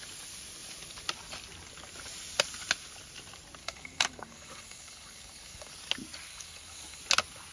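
Jerk chicken on a charcoal jerk pan grill sizzling with a steady hiss as seasoned marinade is poured over it, with sharp crackling pops scattered through. The sound cuts off suddenly near the end.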